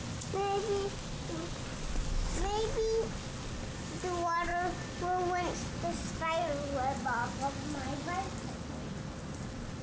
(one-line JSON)
{"title": "Palmer Square, Chicago, IL, USA - Sprinkler in Backyard", "date": "2013-07-18 11:32:00", "description": "Hot, summertime, sprinkler in backyard, dad & 2-1/2 year old girl playing hide & seek... birds, cta train, air conditioner.", "latitude": "41.92", "longitude": "-87.70", "altitude": "182", "timezone": "America/Chicago"}